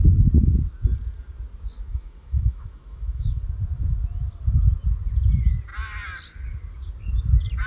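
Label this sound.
birds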